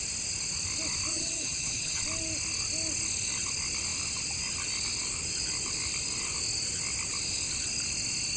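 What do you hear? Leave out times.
Frogs croaking in short runs of a few calls, with long gaps between runs, over a steady high-pitched chorus of crickets.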